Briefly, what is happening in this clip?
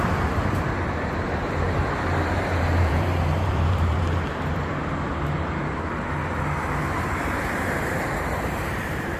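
Road traffic.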